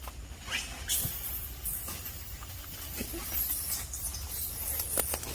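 Long-tailed macaques giving short, high squeaks now and then, mixed with light taps and rustling of dry leaves on stone.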